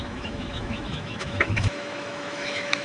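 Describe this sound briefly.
Soft rustling and small crumbly clicks of gloved hands pressing compost and mulch around seedlings in a raised garden bed.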